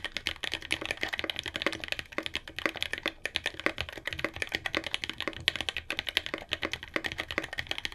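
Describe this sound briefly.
Nemui 60% custom mechanical keyboard with a brass plate, lubed and filmed JWK Alpaca linear switches and GMK keycaps being typed on: fast, continuous keystrokes that begin a moment in.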